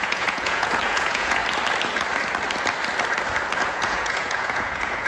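Audience applauding: steady, dense clapping that eases off slightly near the end.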